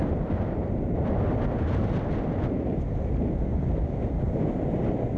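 Wind buffeting the microphone of a camera on a moving small motorcycle, a dense steady rumble that buries the bike's engine and tyre noise.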